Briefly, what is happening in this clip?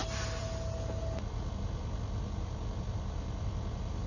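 Semi truck's diesel engine running steadily at idle, heard from inside the cab.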